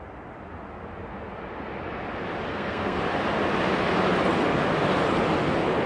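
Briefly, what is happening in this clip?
Shinkansen bullet train passing at high speed on an elevated line.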